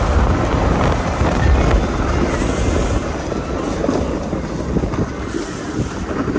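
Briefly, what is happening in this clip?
Wind rushing over the microphone of a skier going downhill, with the skis hissing and scraping over groomed snow.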